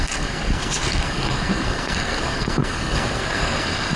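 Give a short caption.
Small waves washing and splashing against jetty rocks, with wind on the microphone. A few short sharp taps sound now and then over the water.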